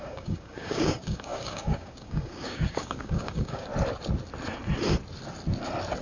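Mountain bike ridden over a bumpy dirt trail: the frame, chain and suspension knock and rattle several times a second, with sharper clatters mixed in as the wheels hit bumps.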